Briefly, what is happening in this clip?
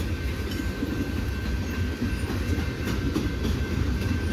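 Freight cars of a manifest train rolling past close by: a steady, loud rumble of steel wheels on the rails with an irregular clickety-clack of wheels over rail joints.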